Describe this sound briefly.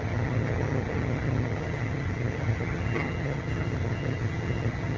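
Loud, steady din of warehouse conveyor and packing machinery, with a constant low hum and a couple of steady whining tones.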